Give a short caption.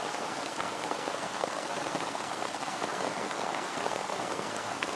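Single raindrops dripping and plopping at irregular intervals.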